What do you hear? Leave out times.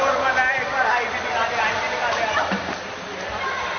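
Indoor swimming pool: several voices calling and chattering over a steady hiss of water.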